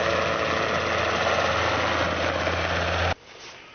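Small two-bladed light helicopter flying past low, its rotor and engine running with a steady drone that cuts off suddenly a little over three seconds in.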